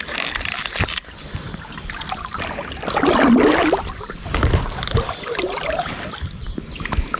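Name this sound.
water splashing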